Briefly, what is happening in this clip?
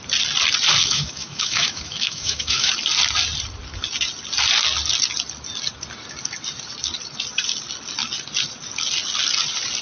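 Irregular rustling and crackling of leafy vines being handled at close range, with scattered small clicks and crinkles.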